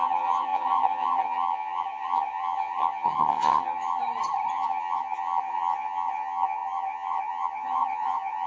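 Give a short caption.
Ambulance siren sounding a fast, continuous rising-and-falling yelp.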